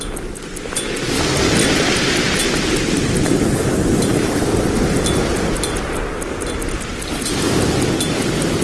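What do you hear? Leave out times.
Waves washing against a rocky shore.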